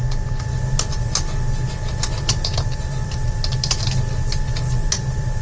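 Typing on a computer keyboard: irregular key clicks, single strokes and short runs, over a steady low hum.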